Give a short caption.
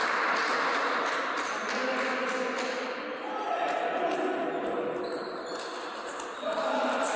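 Table tennis rallies: the ball clicking back and forth off the bats and the table in a large sports hall, with voices in the background.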